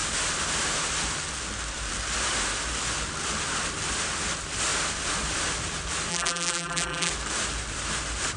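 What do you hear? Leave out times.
Heavy rain and strong wind battering a moving car, heard from inside the cabin, with a steady low rumble underneath. The noise rises and falls in gusts.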